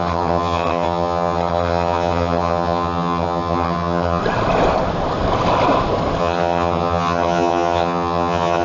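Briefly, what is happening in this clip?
Small surf waves breaking and washing up a beach, the noise swelling and fading again and again.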